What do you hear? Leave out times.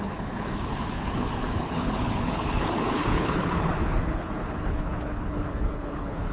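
Riding noise from a moving fat-tire e-bike.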